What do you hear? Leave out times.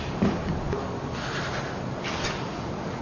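A man laughing under his breath in short, scattered bursts.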